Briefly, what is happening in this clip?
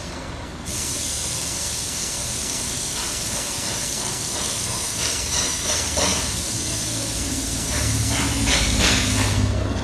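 Accumulation conveyor with a modular plastic belt running, carrying plastic cups.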